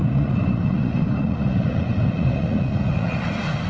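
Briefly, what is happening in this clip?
Boeing P-8A Poseidon's twin CFM56 turbofan engines at takeoff power as the jet rolls and climbs away.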